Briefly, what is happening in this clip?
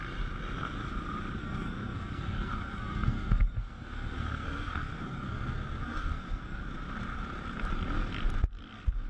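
Dirt bike engine running, heard from a camera mounted on the bike, as the bike pulls away and rides along a dirt course.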